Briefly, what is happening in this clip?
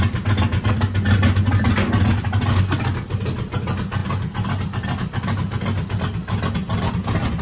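Turbocharged LS V8 running steadily with a pulsing exhaust note, the exhaust dumping straight out through a short pipe in the hood.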